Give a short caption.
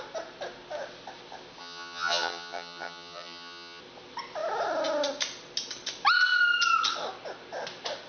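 Labrador Retriever puppy whimpering and crying in high squeals that fall in pitch.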